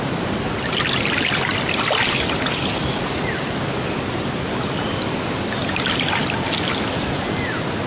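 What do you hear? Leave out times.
Calm sea lapping softly at the edge of a pebbly beach under a steady low hiss, with a few brief louder laps and scattered short bird chirps.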